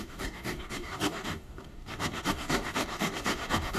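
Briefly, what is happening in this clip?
Fresh tomatoes being grated on a metal box grater into a pan: long runs of rapid, even rasping strokes, broken by a few short pauses.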